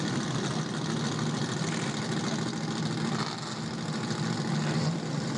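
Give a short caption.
Several Shelby Cobras' Ford V8 engines idling loudly together, the pitch swelling now and then with light revs as the cars pull away.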